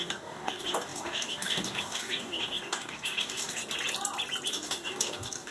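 Ducklings peeping rapidly and over and over, with light splashing and dabbling as they swim and snap up minnows in a bathtub's shallow water.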